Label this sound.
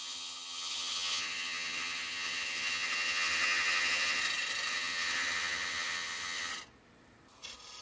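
wood lathe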